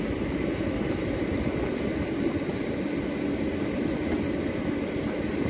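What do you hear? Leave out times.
Caterpillar 320 crawler excavator's diesel engine working hard with its hydraulics, a loud, steady rumble heard close up as it digs and loads soil.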